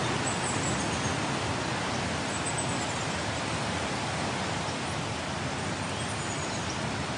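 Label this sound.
waterfall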